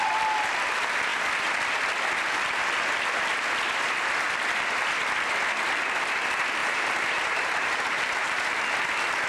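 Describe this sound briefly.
Theatre audience applauding steadily throughout a curtain call.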